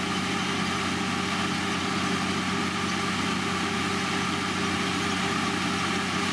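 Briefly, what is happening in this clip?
Diesel engine of heavy road-construction machinery running steadily at a constant speed, an even drone that does not rise or fall.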